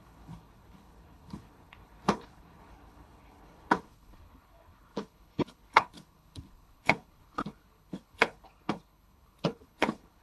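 A cleaver chopping red chillies on a round wooden chopping board, with a second knife slicing bitter melon on another board: sharp knocks of blade on wood, a few spaced ones at first, then about two a second from around four and a half seconds in.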